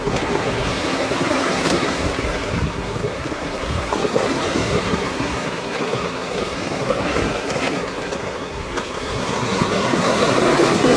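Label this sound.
sea waves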